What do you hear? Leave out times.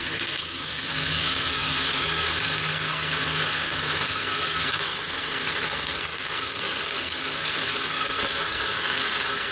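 Ground meat sizzling as it fries in a rectangular tamagoyaki pan, with a wooden spatula clacking and scraping against the pan as it is stirred. The first part is quieter, with a few light utensil taps.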